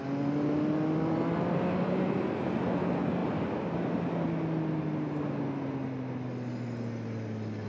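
Sport motorcycle engine pulling hard with engine pitch rising, a gear change about two and a half seconds in, then the revs falling steadily over the last four seconds as the throttle is rolled off, over steady wind rush.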